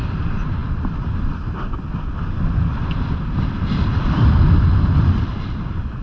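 Wind buffeting an action camera's microphone during a downhill ski run, a steady rumble with the hiss of skis sliding over groomed snow, swelling about three and a half to four and a half seconds in.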